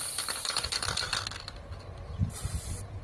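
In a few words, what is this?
spray paint can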